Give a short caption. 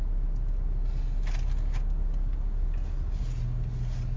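Steady low hum of an idling vehicle engine, heard from inside the cabin. A few faint clicks and smacks of chewing a croissant sandwich sound over it.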